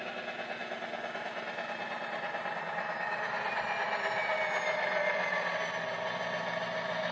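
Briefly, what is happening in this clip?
Model Class 57 diesel locomotive's ESU LokSound decoder playing diesel engine sound through a small EM1 speaker, running steadily.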